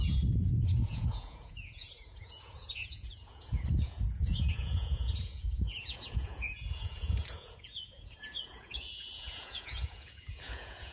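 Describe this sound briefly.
Small birds chirping on and off, with gusts of wind rumbling on the microphone.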